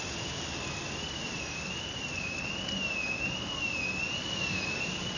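Steady road traffic noise from passing cars, with a thin high tone wavering slightly up and down, about one and a half times a second, running underneath.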